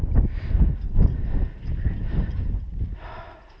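Wind buffeting the microphone of a head-mounted camera, an irregular gusty rumble that dies down near the end.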